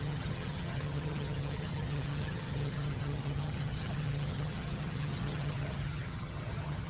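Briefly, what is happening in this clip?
Three Mercury Verado 600 hp V12 outboards running at low speed under joystick control.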